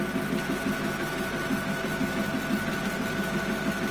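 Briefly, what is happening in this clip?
Argus CO2 laser engraver raster-engraving wood: the laser head's motor-driven carriage shuttles rapidly back and forth along the gantry, making a fast, steady, even rattle like a sewing machine, over a steady high hum.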